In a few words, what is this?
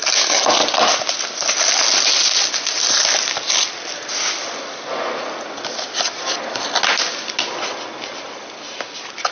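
plastic wrap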